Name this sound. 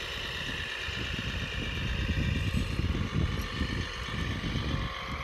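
RC truck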